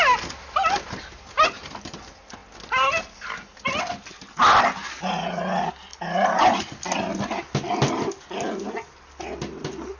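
Jagdterrier yelping and barking in a rapid, excited run of high yips, several of them falling sharply in pitch, with sharp knocks among them.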